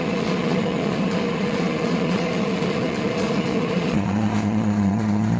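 Electrolux EMS3082CR microwave oven running in combination mode (grill plus high microwave power), a steady hum. About four seconds in the hum changes and grows deeper.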